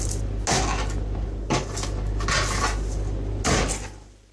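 Light knocks and scrapes of a knife and fish fillet being worked on a plastic chopping board, four short knocks with the loudest one sharp near the end, over a low steady hum.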